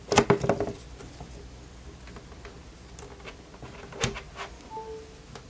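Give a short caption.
Plastic clicks and rattles of a Lightning cable being handled and its USB plug pushed into a dual-port USB wall charger.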